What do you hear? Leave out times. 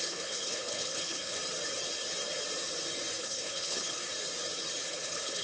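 Mazak Variaxis i-700 five-axis machining centre thread milling a metal boss: a steady hiss of the spinning cutter and coolant spray, with several steady whining tones running through it.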